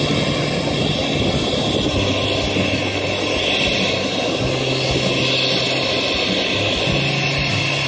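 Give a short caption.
Helicopter turbine engines running on the ground: a steady high whine over a constant rush of engine noise.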